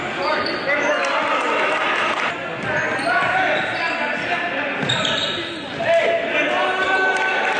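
Live game sound in a gym: a basketball dribbled on a hardwood court, with the voices of players and spectators echoing in the hall.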